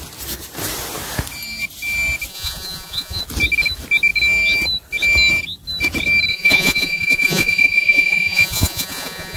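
Metal detecting pinpointer probed in a freshly dug hole, sounding a steady high-pitched tone that breaks off and resumes a few times before stopping near the end: it has found a metal target in the soil. Soft knocks and scrapes of hands and tool in the loose earth run underneath.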